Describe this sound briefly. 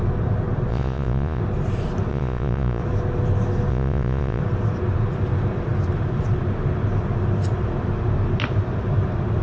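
Steady low machinery rumble, with a few faint light clicks of a plastic pipe and cap being handled on a workbench.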